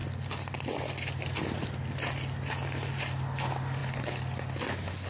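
Footsteps of a person walking, irregular steps and crunches, over a steady low hum.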